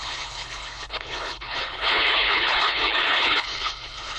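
Static hiss from the speaker of a QFX R-35 pocket AM radio being tuned between stations, louder for about a second and a half midway, with a couple of faint clicks.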